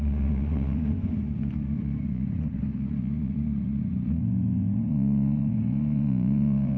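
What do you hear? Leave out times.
Yamaha MT-09's three-cylinder engine through a full carbon aftermarket exhaust, heard from the rider's seat.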